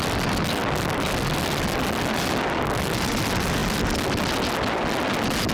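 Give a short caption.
Loud, steady wind rushing over a helmet camera's microphone on a mountain bike descending a dirt singletrack at speed, mixed with the low rumble of the ride.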